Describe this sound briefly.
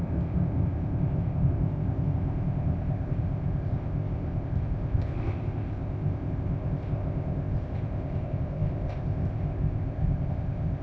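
Scania L94UB city bus under way, heard from inside the cabin: its rear-mounted diesel engine drones steadily, with a couple of short sharp knocks or rattles along the way.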